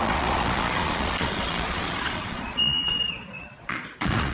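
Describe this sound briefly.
Door sounds over a steady rushing background noise.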